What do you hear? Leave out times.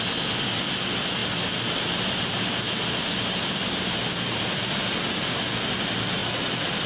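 Steady, loud machine whir with a high whine and a low hum from a powered-up Okuma & Howa 2SP-25HG CNC twin spindle vertical lathe, with no change in pitch or level.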